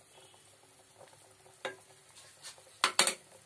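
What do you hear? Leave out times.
Milk simmering faintly in a nonstick pan while a silicone spatula stirs it, with a few sharp knocks of the spatula against the pan.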